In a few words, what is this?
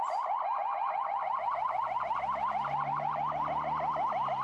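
siren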